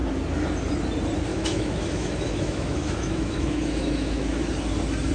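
A steady low mechanical hum and rumble with one faint click a little under two seconds in.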